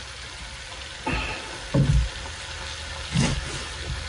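Diced raw chicken breast sizzling in avocado oil in a nonstick frying pan, a steady faint hiss, broken by three short knocks.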